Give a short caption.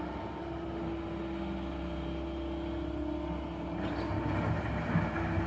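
John Deere 325G compact track loader's diesel engine running steadily under load as the machine pushes and grades gravel, with a constant engine tone.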